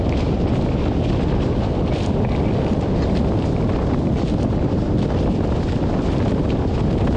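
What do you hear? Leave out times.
Wind buffeting the microphone in a steady, loud low rumble, with water rushing and splashing faintly underneath.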